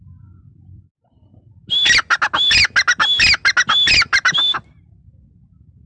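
Grey francolin calling: a rapid, loud run of harsh, repeated notes lasting about three seconds, starting a little over one and a half seconds in.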